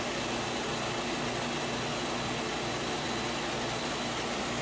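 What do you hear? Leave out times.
Table saw running steadily.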